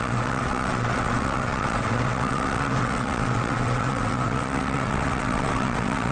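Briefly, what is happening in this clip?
Boat's engine running at a steady low drone while the boat motors along, with a constant rush of wind and water over the hull.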